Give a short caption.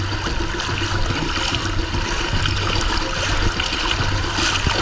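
Water lapping and splashing.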